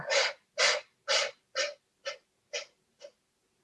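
Seven quick, forceful exhales through the nose, about two a second, each a short puff that grows shorter and weaker toward the end: a round of 'breath of fire' (kapalabhati-style) breathing.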